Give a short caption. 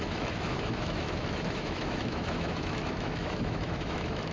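Heavy rain falling on a car's roof and windshield, a steady dense hiss heard from inside the car.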